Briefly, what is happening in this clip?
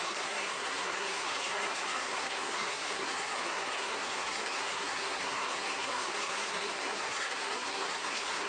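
MTZ-80 tractor's four-cylinder diesel running under way, with steady mechanical rattling.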